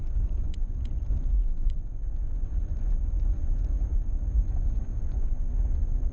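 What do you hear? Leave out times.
Vehicle driving on an unpaved dirt track, heard from inside the cab: a steady low road and engine rumble with scattered short clicks and a thin high whine over it.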